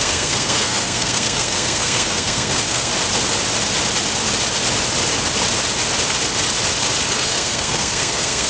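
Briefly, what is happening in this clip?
Scrap-metal shredding plant running: a loud, steady hiss with no separate bangs or clanks.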